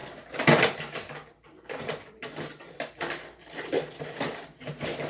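Irregular clicks, knocks and rattles, a few a second, of things being handled and moved about while someone rummages for something.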